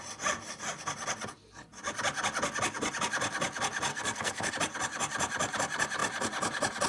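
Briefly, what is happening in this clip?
Jeweller's piercing saw cutting through a piece of hammer-hardened cast brass, a rasping back-and-forth of quick, even strokes.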